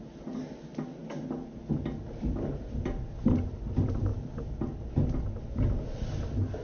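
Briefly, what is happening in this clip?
Irregular clicks and knocks of a gloved hand handling a small geared motor and its bracket on a stainless steel filter lid, over a low rumble.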